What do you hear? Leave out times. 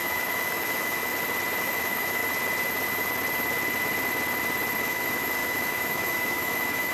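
Helicopter noise heard from on board the aircraft: a steady, even rush with constant high-pitched whines, unchanging in level.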